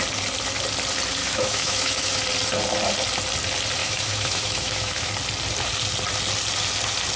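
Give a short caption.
Masala-coated lady fish pieces shallow-frying in hot oil in a kadai: a steady crackling sizzle. A few sharper clicks come through as metal tongs turn the pieces.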